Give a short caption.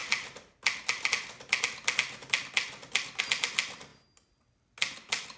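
Manual portable typewriter being typed on quickly.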